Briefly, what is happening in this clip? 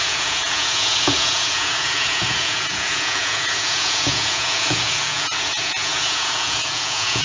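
Freshly added curd-marinated chicken sizzling in hot oil with fried onions in a non-stick pan, a steady hiss.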